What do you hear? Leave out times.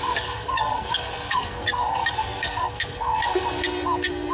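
Several birds calling together at once.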